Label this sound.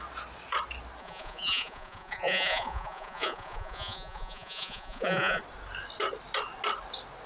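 breathing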